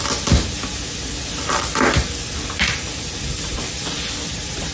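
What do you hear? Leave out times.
Knife chopping baby carrots on a plastic cutting board: a series of sharp, irregular knocks.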